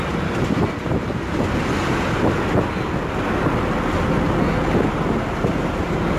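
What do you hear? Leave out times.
Scania K280UB city bus running on compressed natural gas, heard from inside the passenger saloon while under way: steady engine and road noise with many small knocks.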